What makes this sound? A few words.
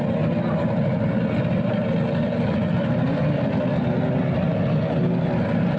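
outboard motor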